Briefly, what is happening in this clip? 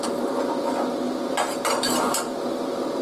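MIG welding arc on steel, a steady crackling buzz through long runs of welding.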